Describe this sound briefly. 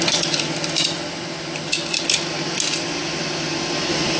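Qidi X-One2 3D printer's stepper motors whirring as the print head moves.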